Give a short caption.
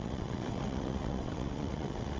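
Subaru-engined VPM M16 gyrocopter in flight: the pusher engine and propeller running steadily, mixed with the rush of wind over the open cockpit.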